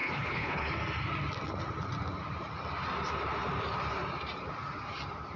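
Steady rumble of road traffic with a faint held hum, and a few faint clicks.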